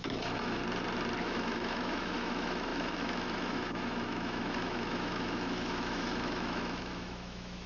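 A steady mechanical whirring buzz, like a small machine running, set off by a sharp click under half a second in and fading away near the end, over a low steady hum.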